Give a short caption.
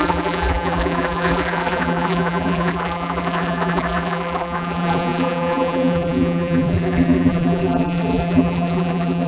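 BMW S1000RR's inline-four engine pulling hard through the gears: the pitch climbs and steps down at each upshift.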